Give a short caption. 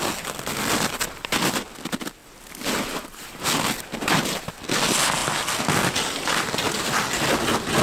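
Boots crunching in snow close by, mixed with the rustle and knocks of rope and gear being handled at a sled, in a dense, uneven run of crunches.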